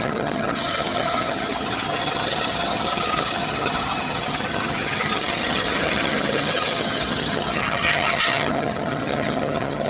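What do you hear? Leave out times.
Homemade engine-driven circular sawmill running steadily.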